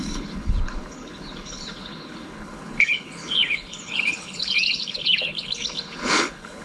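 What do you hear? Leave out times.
Songbirds singing outdoors.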